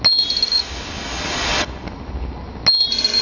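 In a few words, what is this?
coin counter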